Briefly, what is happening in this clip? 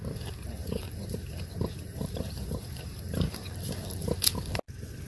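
A sow and her newborn piglets grunting faintly as they root and move through a nest of dry grass and straw, with many short rustles and clicks.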